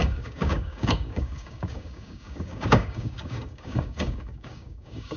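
Irregular plastic clicks, knocks and scrapes from an aftermarket double-DIN radio and its bundled wiring being pushed into the dashboard opening, with one sharper knock about three seconds in.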